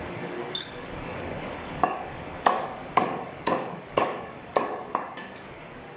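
Heavy butcher's cleaver chopping a rack of goat ribs into pieces on a wooden chopping block: about seven sharp chops, roughly two a second, each with a short metallic ring.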